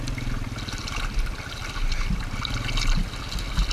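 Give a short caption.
ATV engine running steadily.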